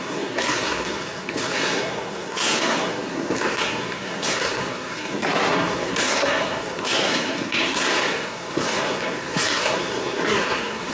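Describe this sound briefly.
Footsteps and scuffs on a concrete floor.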